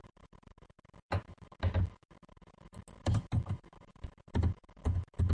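About seven dull thumps at irregular intervals, starting about a second in, from computer keyboard keys being struck. A faint steady tone runs underneath.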